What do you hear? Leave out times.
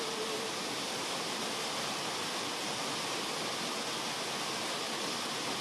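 Waterfall plunging down a basalt cliff into a pool: a steady, even rush of falling water.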